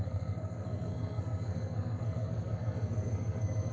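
Diesel locomotive running, with a low pulsing rumble and a steady high whine.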